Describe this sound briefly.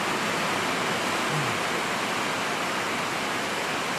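Heavy rain pouring down steadily in a loud, even hiss.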